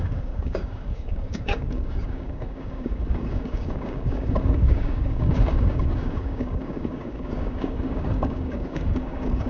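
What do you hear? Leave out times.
Mountain bike riding down a rough dirt and gravel trail: tyres crunching over the ground and the bike rattling over bumps.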